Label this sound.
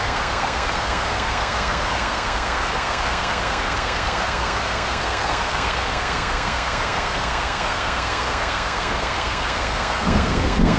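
thunderstorm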